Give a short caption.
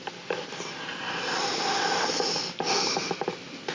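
Handling noise of a handheld camera being carried through a small room: rustling and small knocks.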